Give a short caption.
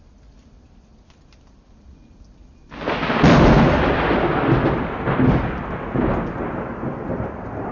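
Thunder.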